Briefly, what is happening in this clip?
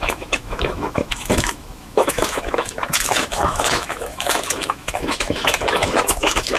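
Close-miked chewing and biting of pizza, with many small crunching clicks of the crust and mouth sounds.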